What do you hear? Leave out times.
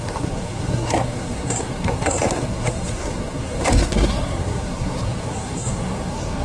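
Outdoor ambience at a bird feeder: a steady low rumble with faint, short, high chirps from small birds scattered throughout.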